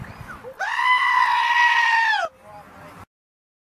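Goat screaming: one long, loud, human-like yell lasting about a second and a half, held on one pitch and cut off suddenly.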